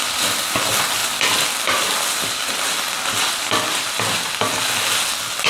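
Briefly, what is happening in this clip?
Eggplant pieces sizzling in oil in a stainless steel pan as a wooden spatula stirs them, with scraping and sharp knocks of the spatula against the pan.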